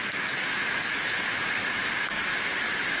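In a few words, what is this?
carabiners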